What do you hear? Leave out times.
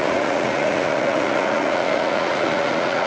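Electric light-rail train pulling out of an underground station, a steady loud rumble of wheels and motors that fades slightly as it goes into the tunnel.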